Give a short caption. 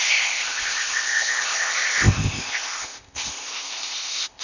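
Aerosol brake cleaner spraying in long hissing bursts.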